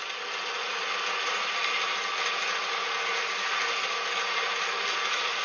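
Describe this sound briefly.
Bench drill press running with its bit boring into a block of wood.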